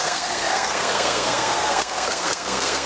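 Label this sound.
engine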